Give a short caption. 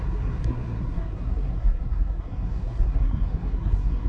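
Steady low rumble of a car heard from inside its cabin, waiting in a drive-thru line.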